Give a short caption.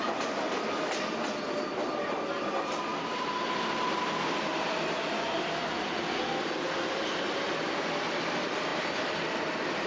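New York City subway trains running through an underground station, a steady rumble of wheels on rails. Wheels squeal over it in drawn-out high tones that slide up and down in pitch.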